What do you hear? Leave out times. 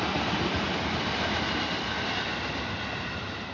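KRL commuter electric train passing on the double track, its wheels running on the rails.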